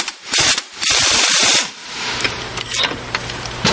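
Impact wrench driving a flywheel puller's centre bolt against the crankshaft end to pull the flywheel off, run in short bursts with the longest lasting about a second. It then stops, leaving a low hum and a couple of sharp metallic clicks near the end.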